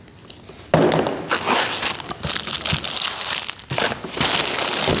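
Plastic packaging crinkling and rustling as it is handled, starting about a second in with a sharp crackle and going on in uneven bursts.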